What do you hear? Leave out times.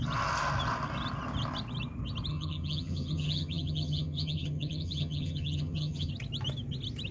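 A flock of baby chicks peeping continuously, a dense stream of short high cheeps, over a low steady hum.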